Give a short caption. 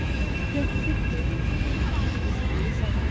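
Outdoor park ambience: faint voices of passers-by and a low steady background hum.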